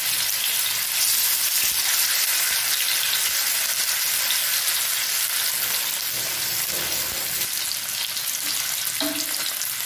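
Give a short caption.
Masala-coated catla fish steaks sizzling steadily as they shallow-fry in hot mustard oil on a tawa, with a few sharp pops from the oil now and then.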